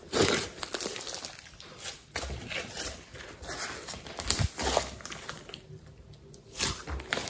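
Glossy slime mixed with clay and glitter being squeezed, pressed and pulled apart by hand, giving irregular sticky crackles and pops as the air pockets burst and the slime tears.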